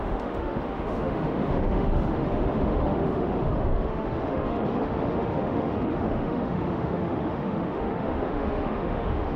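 Ocean surf breaking on the shore: a steady rush of waves, swelling a little about two and four seconds in.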